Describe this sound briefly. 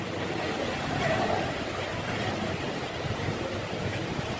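Steady rain falling.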